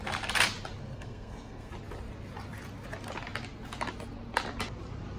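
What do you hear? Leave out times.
Brown paper food wrapping being unfolded by hand, crinkling and rustling with scattered sharp crackles.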